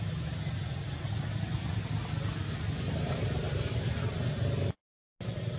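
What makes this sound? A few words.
rumble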